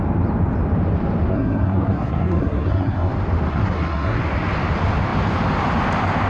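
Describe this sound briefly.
Boeing 777-200 twin jet engines at high thrust as the airliner rolls down the runway.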